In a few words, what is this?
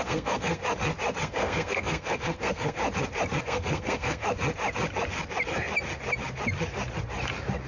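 hand saw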